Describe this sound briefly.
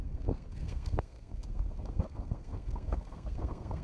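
Wind rumbling on the camera microphone with the rattles and knocks of a Specialized Rockhopper Comp 29 mountain bike rolling fast over a rough grassy trail.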